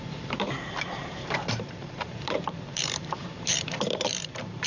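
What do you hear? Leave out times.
Hand socket ratchet clicking in short, irregular runs as a tight, threaded sensor is slowly backed out of the engine with an extension.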